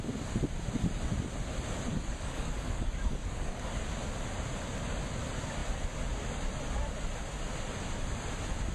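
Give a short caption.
Heavy ocean surf churning and breaking against a rocky shore, a steady rushing wash of water with wind buffeting the microphone.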